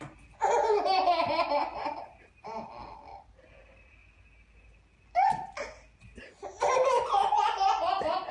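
A baby belly-laughing in two long bouts, one about a second in and one near the end, with shorter laughs between them.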